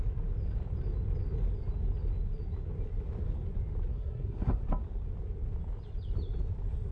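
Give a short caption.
Steady low rumble of wind on the microphone mixed with bicycle tyres rolling over a wet tarmac path.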